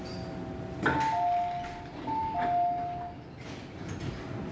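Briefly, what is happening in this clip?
MTR Island Line M-Train rumbling and humming as it draws to a stop at the platform.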